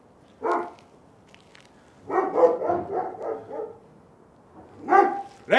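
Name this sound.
dog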